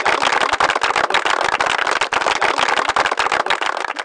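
Large audience applauding, many hands clapping at once.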